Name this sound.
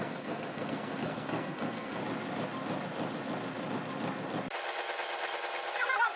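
milling machine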